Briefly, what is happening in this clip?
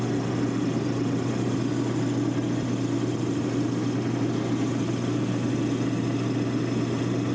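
Metal-turning lathe running at a steady speed: an unbroken machine drone with a strong low hum from the motor and spindle drive.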